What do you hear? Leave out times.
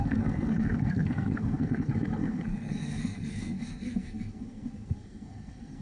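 Scuba diver breathing through a regulator underwater: long bubbling exhalations alternating with short hissing inhalations, about four breaths.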